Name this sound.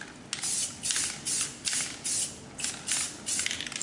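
spray paint can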